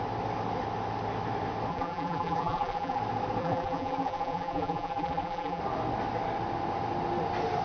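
Running sound inside a Kintetsu 1000 series electric train car: steady rumble of the wheels on the track with a whine from the running gear, and a fainter second tone slowly falling in pitch.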